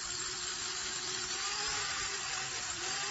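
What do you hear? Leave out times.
Small corded angle grinder with an abrasive disc running steadily against a chrome-plated steel luggage rack, taking rust off it. Its motor whine wavers up and down in pitch as the disc is pressed into the metal and eased off.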